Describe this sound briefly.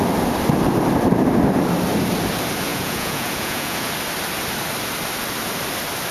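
Heavy thunderstorm rain pouring steadily.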